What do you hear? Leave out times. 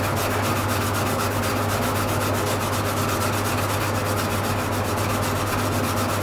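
Peeled Japanese mountain yam (yamaimo) being grated on a plastic grater: quick, regular back-and-forth rasping strokes.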